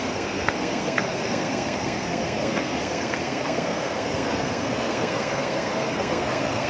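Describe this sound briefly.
Rocky mountain stream rushing over stones, a steady wash of water noise.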